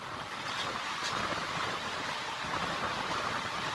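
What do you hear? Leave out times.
Passenger train running along the track, heard from a coach window: a steady rushing noise of wheels on rails, with an occasional faint click.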